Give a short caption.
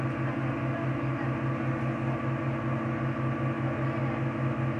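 Motorboat engine running steadily, a low pulsing drone.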